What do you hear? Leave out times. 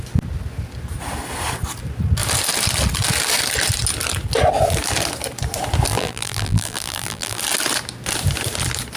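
Thin clear plastic packaging bags crinkling and rustling in irregular bursts as they are handled and pulled off plastic toy parts.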